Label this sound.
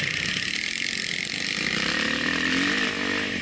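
dirt bike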